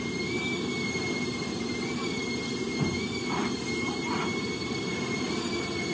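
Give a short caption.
A steady high-pitched whine with overtones, wavering slightly in pitch, over a low shop hum.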